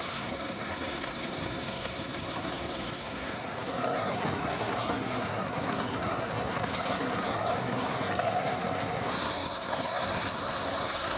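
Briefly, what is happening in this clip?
Homemade engine-driven circular sawmill ripping dry acacia logs. The saw runs steadily and loud under load, and the high hiss of the blade cutting wood fades and returns several times as the log is fed through.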